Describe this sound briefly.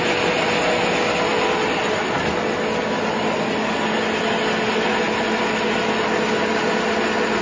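A 300-size fully automatic table napkin paper machine running steadily at production: a dense, even mechanical running noise with a steady hum.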